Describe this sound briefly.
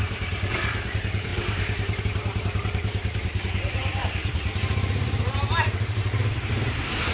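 Motorcycle engine running steadily while riding along, a low pulsing engine note, with voices talking over it now and then.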